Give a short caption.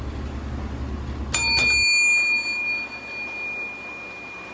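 A metal fork clinks against a ceramic bowl.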